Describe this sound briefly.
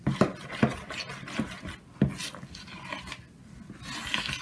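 A metal spoon stirring flour and liquid into dough in a plastic bowl: irregular scrapes, swishes and taps against the bowl.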